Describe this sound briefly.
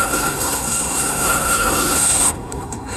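A small N20 gear motor driving a 3D-printer lead screw in the DIY bucket actuator of an RC-converted Bruder CAT excavator, whining as it moves the bucket.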